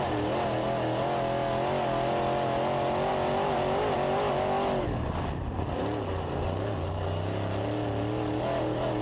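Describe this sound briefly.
Dirt late model's 602 crate small-block V8 at racing speed, heard from inside the cockpit.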